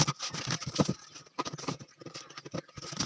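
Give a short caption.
Corrugated cardboard boxes being handled close up: flaps bent and folded, with irregular scraping, rustling and knocking of the cardboard.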